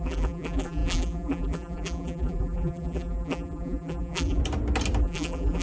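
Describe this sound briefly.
Irregular small clicks and taps of hands working the cassette door and tape transport mechanism of a Victor TD-V721 cassette deck, trying to open the door. The door won't open, which the restorer puts down to the tape transport sitting in the wrong position.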